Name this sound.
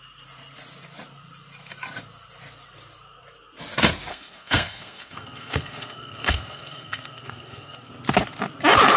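cracking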